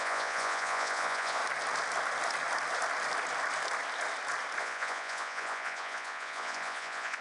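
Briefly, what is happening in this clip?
Audience applauding steadily.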